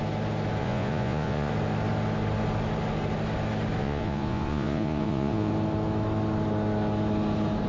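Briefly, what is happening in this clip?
Small tiller outboard motor running steadily at cruising speed.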